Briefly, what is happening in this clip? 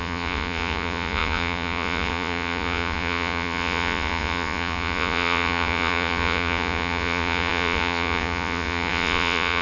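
ATV engine running steadily while riding along a gravel trail, its tyres rolling over the gravel.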